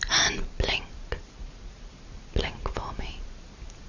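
A woman whispering softly and breathily, with a few sharp clicks between the whispers.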